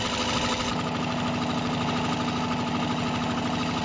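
A small engine running steadily at an even pace, with a constant hum.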